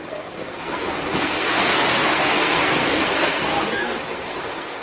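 Sea surf washing among shoreline rocks: one swell of wash rises about a second in and eases off near the end.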